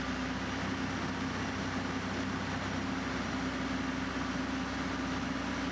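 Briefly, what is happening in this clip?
Backhoe engine running steadily at an even pitch while its boom raises a load on a tow strap.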